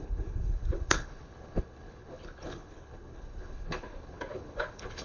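Scattered light clicks and taps of hands and tools working on the back of a CRT television being scrapped, with one sharp click about a second in and a few smaller ticks later.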